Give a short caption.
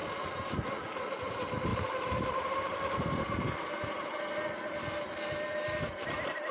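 Electric bike motor whining at a steady pitch while riding.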